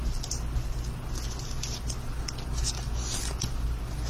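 Trading cards handled in the hands: soft scattered rustles and light clicks of card stock, with a longer sliding hiss about three seconds in. A low steady hum runs underneath.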